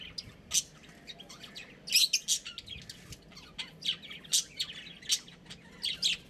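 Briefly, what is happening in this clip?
Budgerigars chirping and chattering continuously: many short, sharp high chirps with occasional louder squawks.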